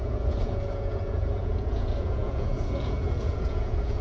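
Inside a Volvo B9TL double-decker bus under way: steady low rumble of the engine and road noise, with a faint whine that comes and goes.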